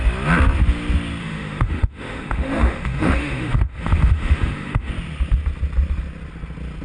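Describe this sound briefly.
Dirt bike engine revving up and down over and over as the rider accelerates and backs off around a motocross track, heard from a helmet-mounted camera, with wind noise and occasional sharp knocks.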